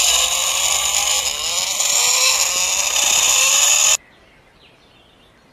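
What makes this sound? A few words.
insects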